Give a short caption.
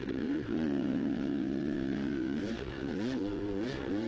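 Dirt bike engine running under way, its pitch rising and falling constantly as the throttle is opened and closed, with a few short knocks along the way.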